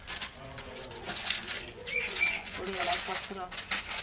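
Low voices talking, with scattered crackles and rustles. A bird gives two short high chirps a little after two seconds in.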